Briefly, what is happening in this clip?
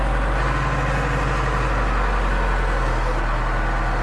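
Tractor engine running steadily, heard from inside the cab, its note shifting a few times.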